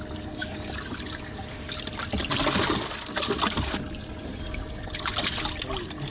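Water splashing and sloshing in a boat's livewell as striped bass thrash and a hand reaches in among them, in louder bursts about two seconds in and again near the end.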